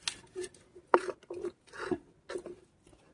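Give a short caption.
A small knife slicing and chopping a red onion on a wooden cutting board: irregular sharp taps of the blade against the board, in short clusters with pauses between them.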